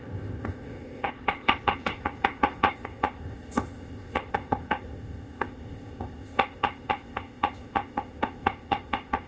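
Quick light taps of a fine paintbrush dotting paint onto glossy photo paper, in runs of about five or six taps a second with short pauses between runs.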